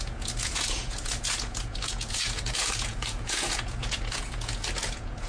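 Wrapper of a trading card pack crinkling and tearing as it is opened, in a string of short rustles that are loudest in the middle.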